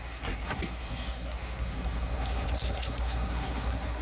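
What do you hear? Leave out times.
Car engine idling with a steady low rumble, broken by a few sharp clicks and knocks.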